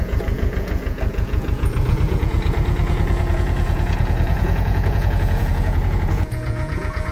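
Mahindra Jivo 30 HP compact tractor's diesel engine running steadily under load as it pulls a tine cultivator through the soil, a fast, even chugging. It drops a little in level near the end.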